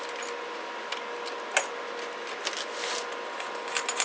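Steady hiss of a CB radio receiver's own front-end noise with a faint steady tone under it. Over it come clicks and clatter as the open metal radio chassis and its cables are handled, one sharp click a little under two seconds in and a quick run of clicks near the end.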